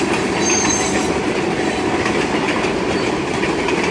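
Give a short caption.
Freight cars rolling past steadily, with a continuous rumble of steel wheels on rail and a faint wheel squeal now and then.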